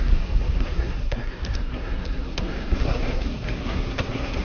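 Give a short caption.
Mountain bike descending a dirt singletrack: wind buffeting the camera microphone over a rumble of tyres.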